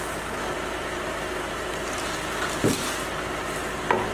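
A parked car's engine idling just outside the door, a steady hum and hiss, with two short knocks about three and four seconds in.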